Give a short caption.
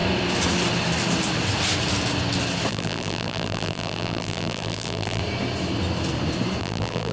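Running noise inside a Tokyo Metro 07 series subway car as it nears a station: steady wheel and track rumble with a faint low electric hum from the Mitsubishi permanent-magnet-motor inverter drive, and occasional sharp clicks.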